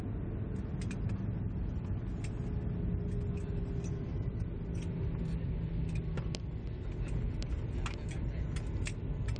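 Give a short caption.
Cabin noise of a jet airliner rolling along the runway just after landing: a steady rumble of wheels and engines with a low hum, broken by scattered clicks and rattles from the cabin.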